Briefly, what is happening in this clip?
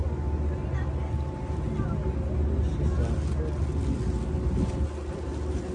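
A small open passenger boat's motor running steadily under way, a constant low hum with a faint steady whine, over the rush of rough river water.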